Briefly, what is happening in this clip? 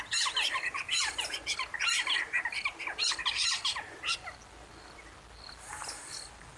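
Several birds chirping and calling.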